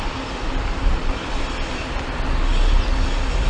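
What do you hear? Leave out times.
Wind buffeting a handlebar-mounted camera's microphone while cycling, with tyre and road rumble and a few sharp clicks from the bike over bumps.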